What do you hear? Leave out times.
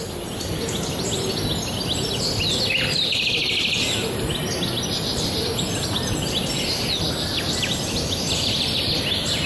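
Eurasian tree sparrows calling.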